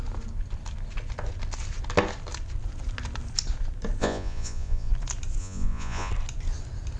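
Close-miked mukbang eating sounds: scattered clicks and crinkles of a metal spoon scraping and scooping a plastic tray of soft cream cake, with two louder scrapes about two and four seconds in, and soft mouth sounds as the cake is eaten.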